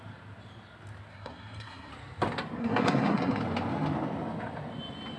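A Toyota Hiace van's sliding side door unlatches with a sharp click a little before halfway, then rolls open along its track, the rumble fading over the next few seconds.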